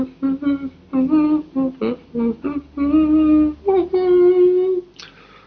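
A man humming a wordless tune under his breath: a quick run of short notes, then two longer held notes, breaking off about four and a half seconds in.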